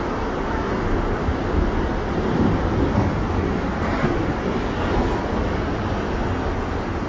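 Heavy storm-surge surf (ressaca) making a steady low roar and hiss, with no single wave crash standing out.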